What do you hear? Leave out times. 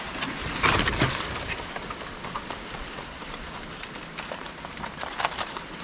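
Leaves and twigs rustling and crackling with scattered small clicks.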